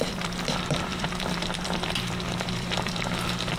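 A few faint, light taps and scrapes of a wooden spatula on a plastic tub and on mashed potatoes as they are scraped out and spread, the clearest tap about half a second in, over a low steady hum.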